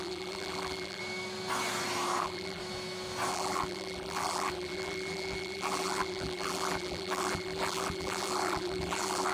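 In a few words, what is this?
vacuum cleaner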